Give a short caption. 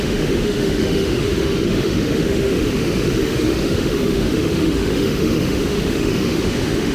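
Waterfall and rapids of a rocky river, white water pouring over boulders in a steady, deep rush.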